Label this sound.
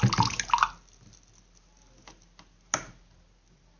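drink dispenser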